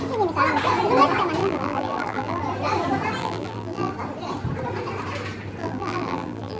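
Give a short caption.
Children's voices, children playing and talking, with a steady low hum underneath.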